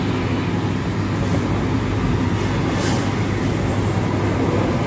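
Steady low background rumble with no speech, and a faint brief rustle about three seconds in.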